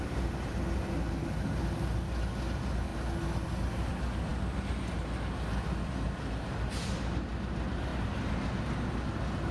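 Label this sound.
freight train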